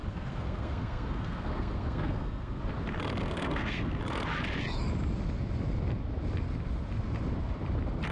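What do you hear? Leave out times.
Wind rushing over the microphone of a camera riding on a moving bicycle, a steady low rumble.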